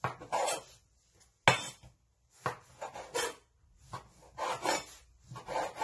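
Chef's knife sawing through a dry, stale baguette on a wooden cutting board: a rasping crunch of crust in about five separate strokes, with a sharp knock of the blade against the board a little under two seconds in.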